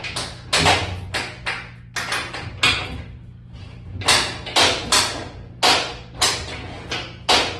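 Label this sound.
ratchet wrench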